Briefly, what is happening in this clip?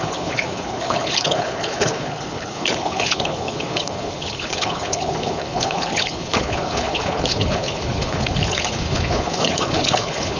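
Water trickling and splashing as a hand swishes it over a tilted gold pan into a small steel bowl sitting in a basin of water, with scattered drips and small splashes throughout. The water is washing very fine floating gold off the pan.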